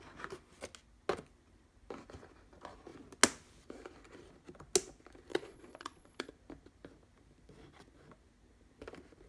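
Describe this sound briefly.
Scissors snipping through tape and plastic ties on a cardboard box insert.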